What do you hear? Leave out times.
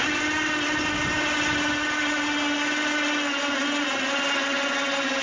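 Electric hoist motor whining steadily as it lifts an outboard motor up out of a test tank.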